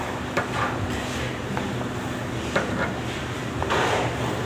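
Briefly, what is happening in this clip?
A knife cut through a crumbly baked mysore pak slab in a metal baking tray: the blade scrapes through the crumbs and now and then clicks against the tray, over a steady low hum.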